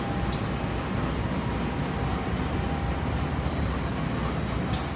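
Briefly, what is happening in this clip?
KAI CC-class diesel locomotive's engine running with a steady low hum.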